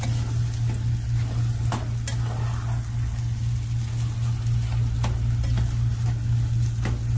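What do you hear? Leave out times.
Spiced half-mashed potatoes sizzling in hot oil in a nonstick pan while a silicone spatula stirs them, being fried down well before water is added. The spatula knocks against the pan now and then, over a steady low hum.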